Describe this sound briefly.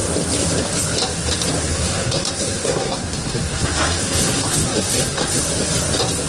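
Food sizzling as it is stir-fried in a wok, with frequent short clicks of a metal ladle against the pan over a steady low rumble.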